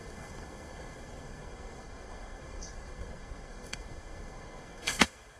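A steady low rumble as a flock of sheep runs across grass. About four and a half seconds in comes one loud, sharp chop of a hand blade into a hedge stem.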